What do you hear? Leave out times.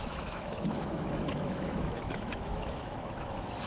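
Water lapping and sloshing against a kayak hull, with a few small knocks.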